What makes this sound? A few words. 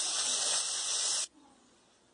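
simmering curry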